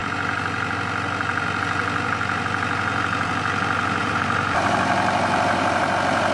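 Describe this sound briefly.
McCormick-Deering WD-6 tractor's four-cylinder diesel engine running steadily under load while pulling a two-furrow plough through turf. The engine's tone shifts abruptly a few times.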